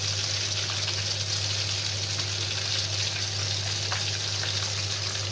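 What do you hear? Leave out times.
Hot oil sizzling steadily as breaded potato balls stuffed with minced meat deep-fry in a pan, over a steady low hum.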